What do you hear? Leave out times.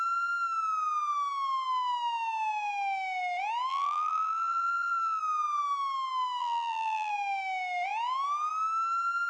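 Police siren on its wail tone: the pitch sweeps up quickly.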